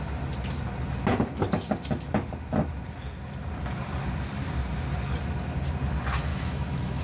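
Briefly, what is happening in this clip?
A silicone spatula knocks and scrapes against a nonstick wok while a stir-fry of sundae and rice cakes is stirred.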